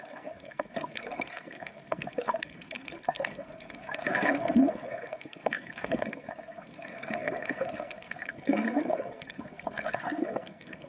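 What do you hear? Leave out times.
Water sloshing and gurgling around a camera held underwater by a snorkeller.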